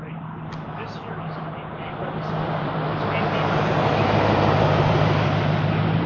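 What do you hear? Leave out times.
Vehicle noise from a passing motor vehicle.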